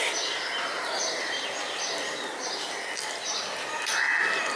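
Birds chirping faintly in the background, with a few light clicks from fingers mixing rice on a steel plate. A louder short sound comes about four seconds in, as a handful of rice goes to the mouth.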